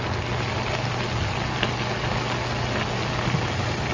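Shrimp in a garlic and Sprite sauce bubbling and sizzling steadily in a wok, over a low steady hum.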